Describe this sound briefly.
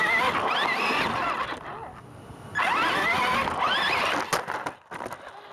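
Electric RC car's motor whining in two long stretches, its pitch repeatedly sweeping up with the throttle, over the rattle of its wheels on concrete.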